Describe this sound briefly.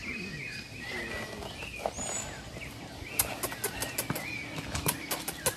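Birds chirping faintly.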